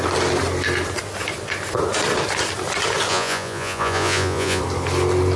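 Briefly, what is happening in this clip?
Small clicks and scrapes of a Samson C01U microphone being turned and screwed into its mount by hand.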